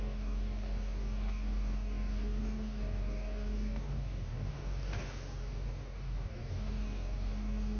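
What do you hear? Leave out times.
Hydraulic excavator's diesel engine and hydraulics heard from inside the cab.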